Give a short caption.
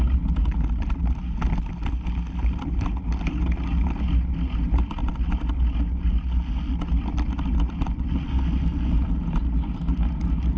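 Mountain bike rolling fast over dirt and gravel lanes, heard from a camera mounted on the bike. A steady low rumble of wind and tyre noise on the microphone is broken by frequent sharp clicks and rattles from stones and the bike.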